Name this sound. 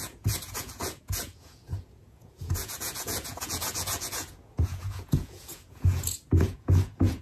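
sandpaper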